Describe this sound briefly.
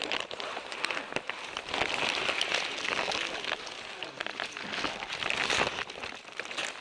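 Vinyl RV awning fabric rustling and crinkling as it is handled and pulled along its rail, a dense crackle with many sharp clicks.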